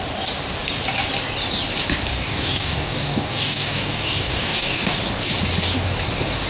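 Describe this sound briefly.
Footsteps crunching and rustling through dry leaves and undergrowth, in irregular crackles, over a faint low hum.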